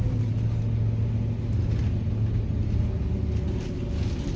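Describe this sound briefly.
Volvo B7RLE single-deck bus heard from inside the passenger saloon while driving: a steady low engine rumble with a clear whine over it. The whine holds steady.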